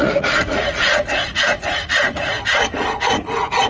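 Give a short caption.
Hand saw cutting through a curly redwood axe-handle blank with quick, even strokes. After a short quieter pause, a hand file rasps back and forth along the wood in steady strokes, with a pitched ring under them.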